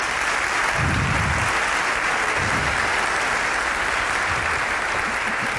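Audience applauding steadily, with a low thud about a second in.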